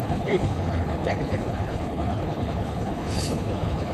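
A steady low rumble, as of an engine running nearby, under a few brief bits of speech, with a short hiss about three seconds in.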